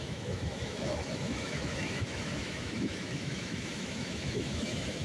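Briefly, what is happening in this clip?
Rough sea: heavy surf breaking and washing up a sand beach, a steady low rush with no pauses.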